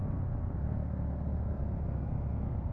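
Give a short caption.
Motorcycle engine running while riding.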